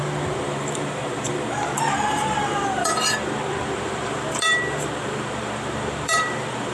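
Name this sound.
cutlery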